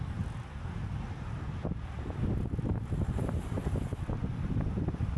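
Wind buffeting the microphone of a camera riding along on a racing bicycle at speed: a steady low, fluttering rush with scattered faint ticks.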